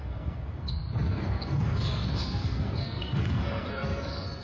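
A basketball bouncing on a wooden sports hall floor, a few heavy thumps at irregular spacing, with short high squeaks of players' trainers on the floor, in a large echoing hall.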